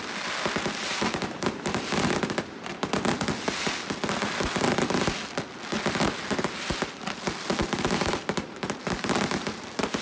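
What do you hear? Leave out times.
A 1.4G consumer fireworks display firing rapid, near-continuous volleys of launches and crackling bursts.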